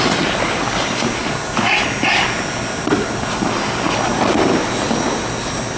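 Bodies and bare feet thumping and scuffing on folding foam gym mats, with a few separate dull thumps, a sharp one about two and a half seconds in and a cluster about four seconds in.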